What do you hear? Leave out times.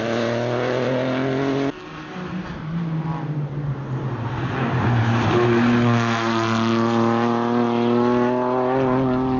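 Small front-wheel-drive rally cars, among them a Peugeot 208 Rally4, driven hard along a tarmac and cobbled stage. The engine note climbs through the gears and drops at each shift.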